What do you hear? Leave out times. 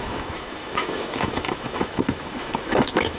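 Hands fitting a rubber shifter boot over a short-throw shift lever: irregular rubbery rustling with scattered sharp clicks and knocks.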